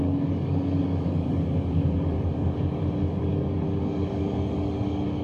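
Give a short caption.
Experimental ambient soundtrack: a dense, steady, rumbling drone with held low tones that shift slowly, resembling engine or traffic noise.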